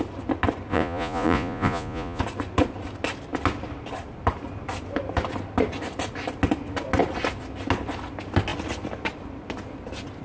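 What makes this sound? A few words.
basketball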